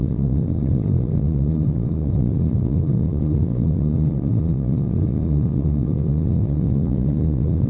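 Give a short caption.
Steady low rumble inside the cabin of an Embraer 190 climbing out after take-off: its twin GE CF34-10E turbofans at high thrust mixed with airflow noise, with a faint steady whine over it.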